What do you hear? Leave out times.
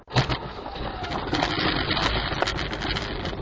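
Vehicle crash just ahead, picked up by a dashcam inside a following car.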